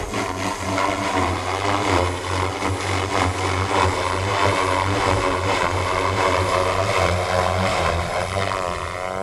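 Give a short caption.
Electric MSH Mini Protos RC helicopter flying aerobatics: the motor and rotor whine rises and falls in pitch as the load changes.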